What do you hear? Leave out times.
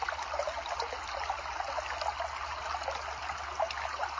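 Steady running water, like a trickling stream.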